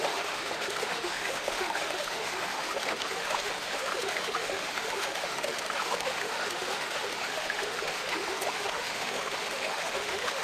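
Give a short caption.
Steady sound of running water like a babbling stream, with little bass, unchanging throughout. It is the audible masking layer of a subliminal track, laid over messages meant not to be consciously heard.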